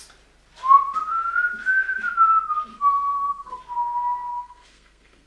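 A man whistling a short tune by mouth: a string of notes that climbs and then falls, lasting about four seconds from about half a second in.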